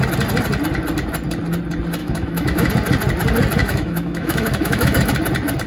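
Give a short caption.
Quilting machine running steadily and stitching, a level motor hum under fast, even needle strokes, set in cruise mode at a slow speed.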